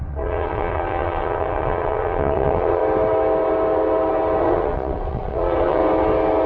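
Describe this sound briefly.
Norfolk Southern freight locomotive air horn sounding the grade-crossing signal, long, long, short, long, over the low rumble of the approaching train.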